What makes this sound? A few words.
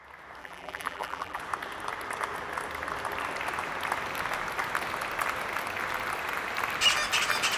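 applause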